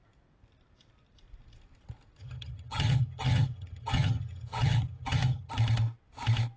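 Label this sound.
airsoft gun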